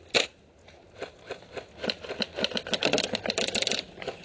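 Airsoft rifle fired twice in semi-auto right at the start, then after a short pause a fast, quickening clatter of clicks and rattles that is densest about three to four seconds in.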